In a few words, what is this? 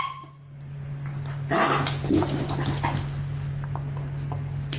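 dog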